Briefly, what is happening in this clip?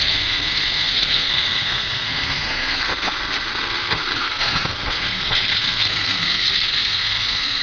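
Battery-powered Tomy James toy train running on plastic track: its small electric motor and gears whir steadily with a high whine.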